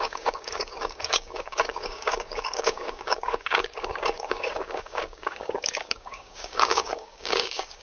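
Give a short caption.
Close-miked chewing and crunching of crispy food, a dense run of irregular crackles and wet mouth sounds.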